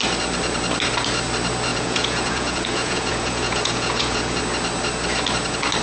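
Desktop calculator keys being pressed, a series of sharp, irregular clicks in small clusters, with the quickest run of presses near the end.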